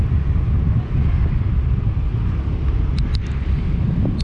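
Motor scooter being ridden: a steady rumble of wind on the microphone over the scooter's running engine. A few brief high chirps a little after three seconds in and once more near the end.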